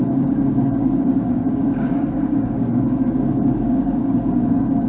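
SKIQ 16 CNC vertical lathe with its faceplate table spinning empty: the table drive runs with a steady hum of several pitches.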